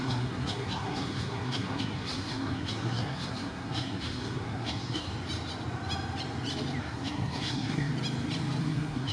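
Small birds chirping, quick clusters of short high calls repeating throughout. A sharp click right at the start, and a low engine hum comes in near the end.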